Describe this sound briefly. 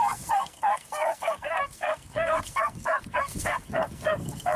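A pack of beagles baying on a rabbit's track, many overlapping barks in quick succession.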